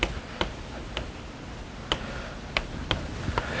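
Chalk tapping and clicking against a blackboard while writing, a series of about seven sharp, irregularly spaced ticks.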